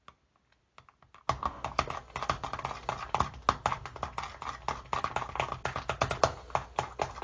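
A utensil stirring a liquid sauce in a mixing bowl, clicking and tapping rapidly and unevenly against the bowl. The stirring starts about one and a half seconds in, after near silence.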